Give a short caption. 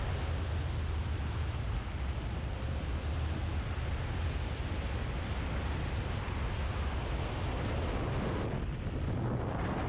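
Yamaha Tracer 700's 689 cc parallel-twin engine running steadily under way, mixed with loud wind rush on the on-board microphone.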